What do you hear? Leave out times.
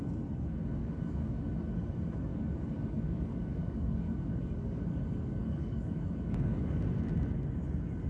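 Cabin noise of a Boeing 737-600 on approach with flaps set to 15, heard from a seat over the wing: a steady low rumble of its CFM56 engines and the airflow.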